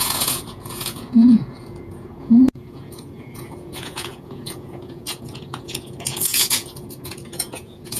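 A crunchy bite into buttered toast with jam, followed by two short hummed "mm" sounds through a full mouth. Then chewing, with a plastic butter packet crinkling and a plastic spreader clicking as the packet is opened.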